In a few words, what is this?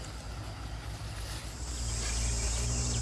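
insects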